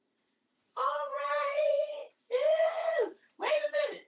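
A woman's voice in long, drawn-out wordless sung notes, three of them, starting about a second in, with the middle one arching up and down in pitch.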